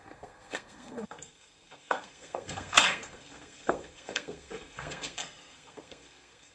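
A wooden door being handled, with footsteps in a small room: a string of knocks and clicks, the sharpest about three seconds in.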